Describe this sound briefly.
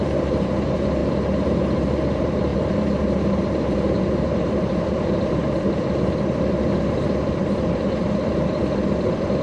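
NABI 416.15 transit bus's Caterpillar C13 ACERT diesel engine, heard from inside the cabin, running steadily.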